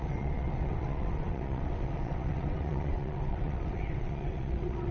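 Cabin noise inside an MTR East Rail Line R-Train electric multiple unit: a steady low rumble, with a faint steady hum coming in near the end.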